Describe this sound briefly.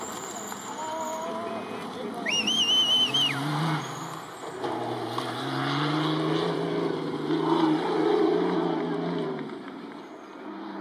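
Off-road rally car engines running hard on a gravel stage, their pitch climbing and dropping as the cars accelerate and change gear. Spectators' voices are mixed in.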